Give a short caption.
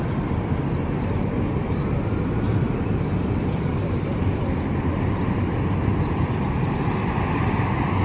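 City street ambience: a steady hum of traffic.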